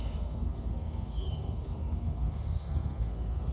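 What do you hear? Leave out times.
Steady high-pitched drone of insects, with a few short falling bird calls and a constant low rumble underneath.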